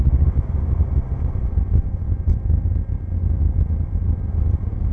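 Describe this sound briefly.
Cessna 172's four-cylinder piston engine and propeller running at low taxi power, heard from inside the cabin.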